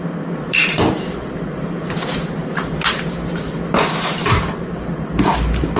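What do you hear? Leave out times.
Small hard camera quick-release parts (YC Onion Nut Q1) being handled, fitted and set down on a tile floor: scattered clicks, taps and knocks.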